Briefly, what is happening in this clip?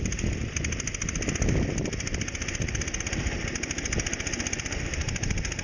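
The 5.5 hp JAP 5 engine of a Trusty tractor running steadily, with a continuous rapid firing beat.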